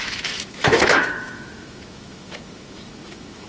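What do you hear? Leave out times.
A powdered sheet of transfer paper rustling and crinkling as it is handled.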